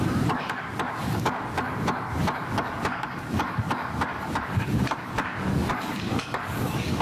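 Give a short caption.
Chalk tapping and scraping on a blackboard while writing.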